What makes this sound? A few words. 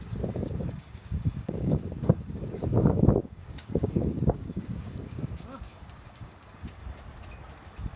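wind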